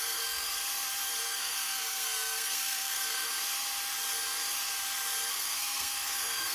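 AC Delco cordless mini rotary polisher running steadily at its lowest speed, a constant motor whine, its pad working polish over car paint.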